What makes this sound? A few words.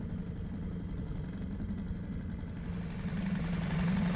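outboard motor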